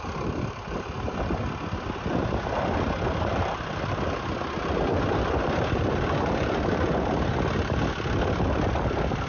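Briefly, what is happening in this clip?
Sonalika DI 750 Sikander tractor's diesel engine running, loud and steady.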